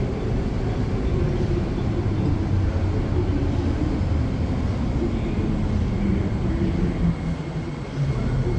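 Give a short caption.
C751B metro train pulling into the platform and slowing to a stop, its running hum falling in pitch as it brakes.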